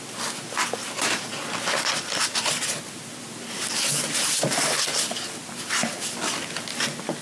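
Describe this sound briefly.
Pages of a comic-strip book being turned and handled.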